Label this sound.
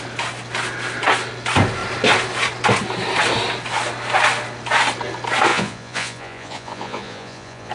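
scraping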